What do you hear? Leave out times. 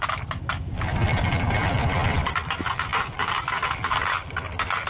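Many small plastic marbles rolling down wooden and plastic marble-run tracks: a continuous rolling rumble with dense clacking as they knock against each other and the track walls.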